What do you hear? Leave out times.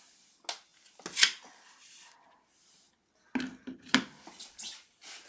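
Pet food bowls being set down on a wooden floor: a few sharp clinks and knocks of ceramic and stainless-steel bowls.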